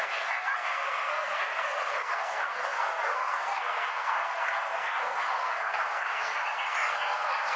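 Pack of hunting dogs barking and yelping continuously, many voices overlapping into one steady din.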